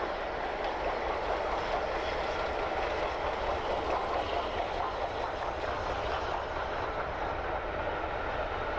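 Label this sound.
steam locomotive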